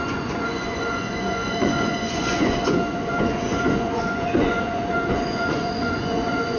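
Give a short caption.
A Tokyo Metro Ginza Line 1000-series subway train rolls slowly over a level crossing, its wheels clacking over the rails.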